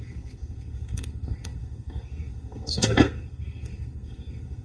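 Small clicks and scratches of 3 mm steel wire cable being bent and twisted by hand into a snare loop, with a louder brief scrape about three seconds in.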